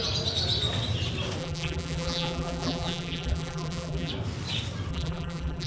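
Small birds chirping outdoors: a quick run of high chirps near the start, then short single chirps every second or so, over a steady low background hum.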